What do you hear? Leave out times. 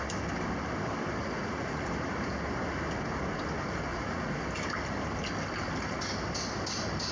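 Steady trickle and wash of hot-spring water running into a rock-lined open-air bath.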